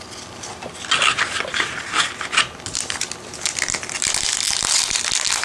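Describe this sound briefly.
Foil wrapper of a 2010 Bowman Chrome baseball card pack crinkling in short bursts as it is picked up and handled.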